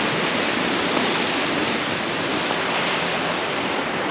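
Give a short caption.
Ocean surf washing over a rocky shore, a steady wash of noise, mixed with wind on the microphone.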